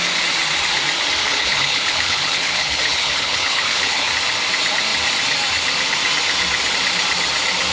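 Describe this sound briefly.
Homemade sawmill band saw running steadily while it rips a teak plank, with the low, even drone of the machine's drive engine beneath the cutting noise.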